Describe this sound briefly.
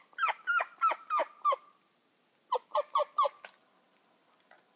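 Turkey yelps: a run of about seven yelps, a short pause.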